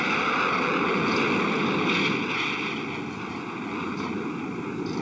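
A loud, steady rushing roar on a film soundtrack, with a hollow tone, swelling slightly near the end.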